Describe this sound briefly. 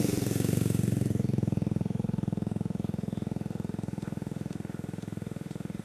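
Loaded Hino dump truck's diesel engine.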